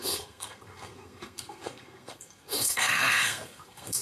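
A loud, breathy exhale through the mouth, lasting about a second, comes about three seconds in. Around it are faint clicks and smacks of eating.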